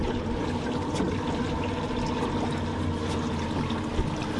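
Water trickling and splashing over a steady mechanical hum, with one sharp click near the end.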